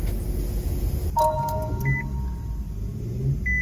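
First-generation Nissan Leaf's chimes: a click about a second in, followed by a fading two-pitch tone, then short high beeps repeating about every second and a half, over a low steady rumble.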